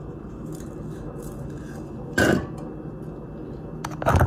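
Spoon, jar and tumbler being handled on a counter while a salt drink is measured and mixed: one sharp knock about halfway through, then a quick run of clicks and knocks near the end.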